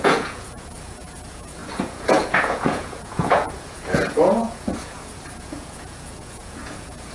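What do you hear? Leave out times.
Scattered knocks and clatters of tools and parts being handled on a workbench, a few short sharp ones at a time with quiet gaps between, heard in a small room.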